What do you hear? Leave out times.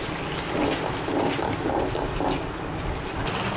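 Thick fish curry gravy (chitol macher kalia) bubbling at a simmer in a frying pan.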